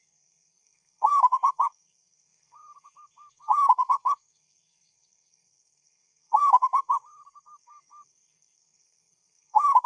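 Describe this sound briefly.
Zebra dove (perkutut) cooing.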